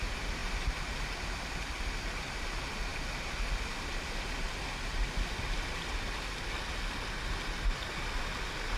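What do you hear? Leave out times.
Mountain river rushing over granite boulders and small waterfalls, a steady even rush of water.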